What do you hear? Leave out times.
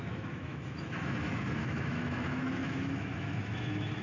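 Truck engine running as the truck drives along, heard from inside the cab with road noise.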